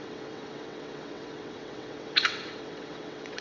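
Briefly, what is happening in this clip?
Small clicks and taps from handling a plastic dropper bottle of e-juice and an e-cigarette while dripping liquid into its drip tip.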